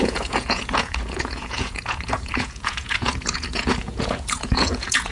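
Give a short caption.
Close-up mouth sounds of eating spicy sea-snail and thin wheat noodle salad (golbaengi somyeon muchim).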